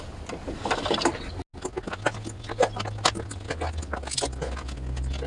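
Scattered light clicks, taps and rattles of hand tools and engine parts being handled while a silicone hose is fitted.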